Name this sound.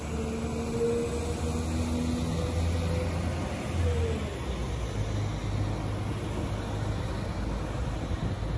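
train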